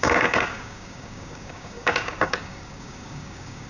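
Small metal parts of a brake wheel cylinder clicking and clinking as they are handled and set down. A quick cluster of loud clicks comes just after the start, then about four lighter clicks two seconds in.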